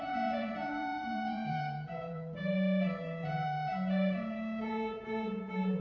St Lawrence's Church, Crosby Ravensworth, Penrith, UK - St Lawrence's Church Organ
St Lawrence's newly renovated church organ. David Jones plays Jeremiah Clark's Trumpet Voluntary. The organ was built by Wilkinson’s of Kendal in the 19th century and is one of a very few remaining of its type. Pearl MS-8, SD MixPre 10t
England, United Kingdom